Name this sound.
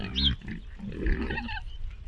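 pig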